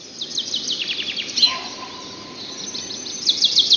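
Songbirds singing in a forest: quick runs of high chirps that step down in pitch, one in the first second and a half and another starting a little past three seconds in.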